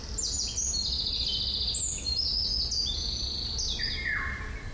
Chem. des Charmettes, Chambéry, France - Loriots aux Charmettes
Dans le bois des Charmettes tout près de Chambéry et relativement abrité des bruits de la ville, chants de loriots et troglodyte mignon.
France métropolitaine, France, 28 April, 10:00